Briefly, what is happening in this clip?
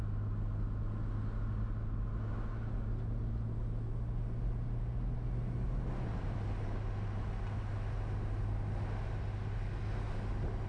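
A BMW's engine droning inside the cabin at track speed.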